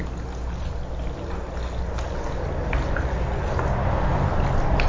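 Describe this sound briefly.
Wooden chopsticks and a metal spoon stirring and lifting noodles in a bowl of broth, with soft wet liquid sounds. A few sharp clicks of the utensils against the bowl.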